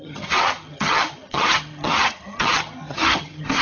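Skateboard grip tape being scraped along the deck's edge to score its outline: repeated rasping strokes, just under two a second.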